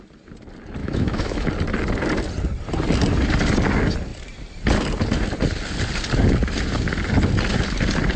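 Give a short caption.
Mountain bike riding down a dirt and leaf-covered trail: wind rushing over the camera microphone together with the tyres and bike rattling over the ground.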